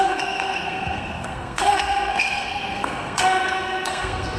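A table tennis ball being hit back and forth in a rally, sharp clicks of ball on bat and table. The loudest hits come about every second and a half to two seconds, each with a short ringing tail.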